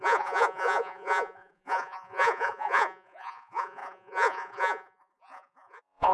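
A dog barking: a long run of short, high-pitched yaps, then a few louder, sharper barks near the end.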